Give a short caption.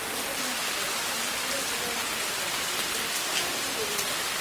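Heavy rain pouring steadily onto a street and trees, a dense, even hiss.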